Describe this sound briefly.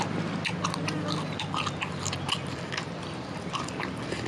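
Close-up eating sounds of a person biting and chewing crispy sauce-coated fried chicken.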